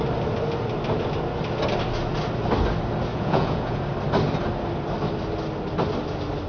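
Running sound heard inside the motor car of a JR 413 series electric multiple unit: a steady rumble from the train in motion, with wheels clicking over rail joints several times. A faint tone slides slowly down in pitch in the second half, and there is a sharp click near the end.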